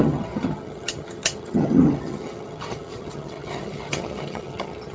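Scissors being handled and snipping: a few short, sharp clicks spread out over several seconds, with dull handling bumps near the start and again about two seconds in.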